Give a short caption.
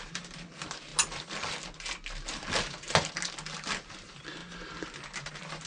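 Hand tool working the metal of a bike fork.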